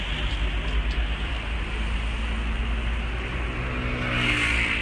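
Wind buffeting a phone microphone over city street traffic: a heavy, uneven rumble with traffic noise, swelling a little near the end.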